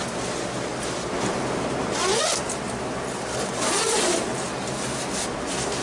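Zippers on an insulated blaze-orange hunting suit being pulled open: two long zips, about two and three and a half seconds in.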